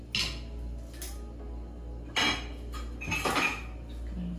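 Metal kitchen utensils clinking and knocking against dishes and cookware: a couple of light clinks in the first second, the loudest clink about two and a half seconds in, then a short clatter about a second later.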